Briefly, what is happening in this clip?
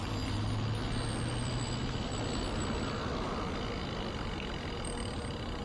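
A bicycle ridden along a paved path: a steady low rumble of wind on the microphone and tyre noise, with a few faint clicks from the bike.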